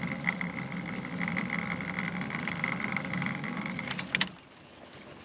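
Boat's outboard motor running steadily with a thin high whine over a low hum, cutting off suddenly about four seconds in with a click.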